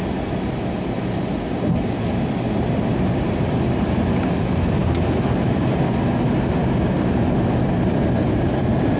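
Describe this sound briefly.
Steady cabin noise of an Airbus A321 on approach: the rumble of engines and airflow heard inside the passenger cabin.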